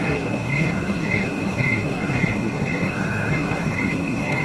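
Crickets chirping in a steady, even pulse, about two chirps a second, over a low background hum, cut off abruptly near the end.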